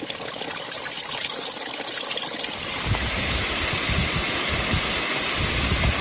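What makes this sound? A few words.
stream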